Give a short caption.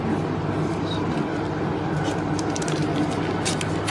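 Baseball card packs being opened and the cards handled.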